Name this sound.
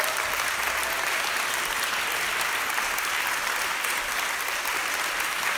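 applause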